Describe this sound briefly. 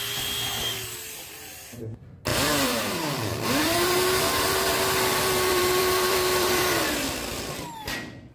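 Corded electric drill boring holes through plastic junction boxes: four short runs that spin up and wind down.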